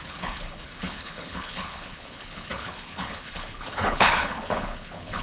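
Small splashes in shallow floodwater as bare feet shift and wade, with one louder splash about four seconds in as she reaches down into the water.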